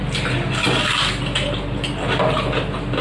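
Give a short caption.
Eating rice and curry by hand from steel plates: soft wet squishing as fingers mix the rice, with small clicks against the metal. A steady low hum runs underneath.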